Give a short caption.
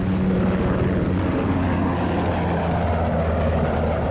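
Sikorsky CH-148 Cyclone helicopter in flight: a steady drone of its rotors and twin turboshaft engines, with a fast low pulsing under it.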